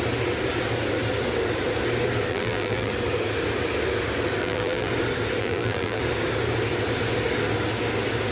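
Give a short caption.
Freight train of tank wagons rolling past at close range: a steady, loud rumble of wagon wheels on the rails.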